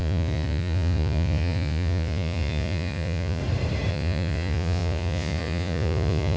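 Norfolk Southern double-stack intermodal train's container well cars rolling past, a steady heavy rumble of steel wheels on rail.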